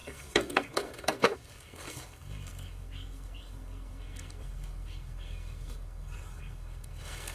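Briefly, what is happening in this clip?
Sharp metallic clinks of knives being set down and handled on a steel plate.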